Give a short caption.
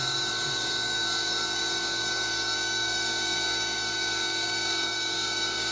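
CNC mill spindle driven by a brushless DC motor, milling 6061 aluminum under flood coolant: a steady whine of spindle and cutter over the hiss of coolant and cutting noise.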